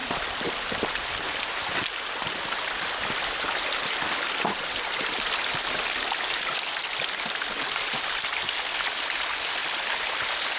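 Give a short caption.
Water trickling and dripping off a seeping rock face in a steady splashing hiss.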